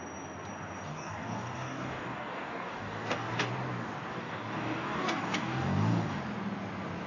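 Road traffic on a city street: cars passing close by, one engine note swelling about six seconds in. Two pairs of sharp clicks come midway.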